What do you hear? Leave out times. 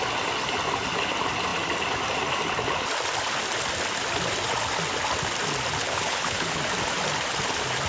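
Small mountain stream running, water trickling down a rock ledge into a shallow rocky pool: a steady, even rush of water.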